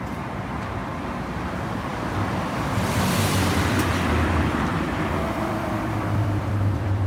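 Street traffic noise, swelling about two seconds in as a vehicle's low engine drone comes up and holds, with a brief hiss near the middle.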